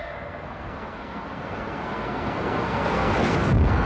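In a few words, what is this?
steam locomotive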